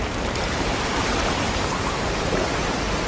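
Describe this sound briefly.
Steady wash of small waves against a rocky shoreline.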